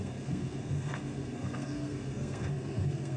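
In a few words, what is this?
ice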